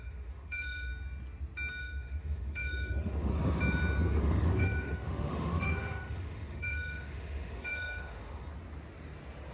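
A large vehicle's reversing alarm beeping about once a second over the low rumble of its engine, which grows louder in the middle.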